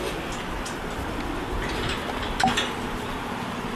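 A single sharp click or tap about two and a half seconds in, with a smaller tick just after it, over faint steady street background.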